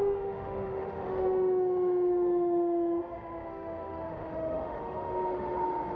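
Running sound inside a Keikyu 1000-series train with its 'Doremifa' inverter drive: steady rumble of wheels and motors under an inverter whine that slowly falls in pitch. The loudest whine cuts off abruptly a little under three and a half seconds in, leaving fainter, higher whining tones over the rumble.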